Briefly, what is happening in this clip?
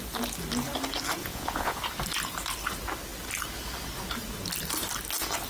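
Close-miked eating of chicken curry and rice by hand: faint chewing with frequent short, sharp wet clicks and mouth smacks.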